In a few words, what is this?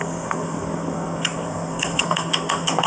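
aerosol can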